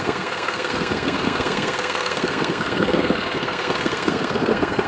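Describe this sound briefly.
Two-wheel walking tractors' single-cylinder diesel engines running steadily under load as they pull ploughs on cage wheels through a flooded rice paddy.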